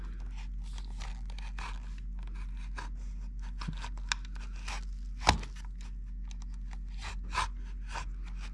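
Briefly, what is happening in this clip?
Utility knife scoring a vinyl floor plank (LVT) in repeated short scraping strokes, with a few sharp clicks and knocks as the plank is cut and handled.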